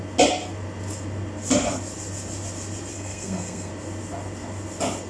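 A few short rubbing and scraping handling noises as a large enamel mixing bowl full of minced meat is picked up and moved with gloved hands, over a steady low hum.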